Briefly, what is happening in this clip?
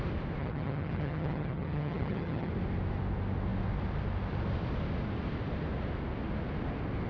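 CFMOTO CForce 625S ATV engine running under way on a dirt trail, its pitch rising and falling with the throttle.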